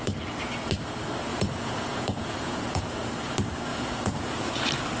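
Wooden stakes being pounded further in: seven sharp, evenly spaced blows, about one and a half a second, stopping a little past the four-second mark.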